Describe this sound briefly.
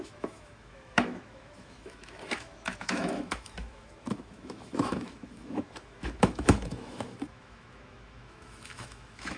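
A run of irregular clicks and knocks, like things being handled and set down close to the microphone.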